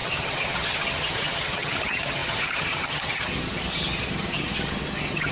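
Rural outdoor ambience: birds chirping now and then over a steady high insect drone, with a low rumble underneath that grows a little after the middle.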